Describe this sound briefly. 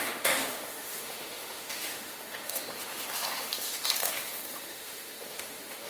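Spatula stirring a thick, simmering chicken curry in a pan: wet squelching sounds with a few sharp scrapes and knocks of the spatula against the pan.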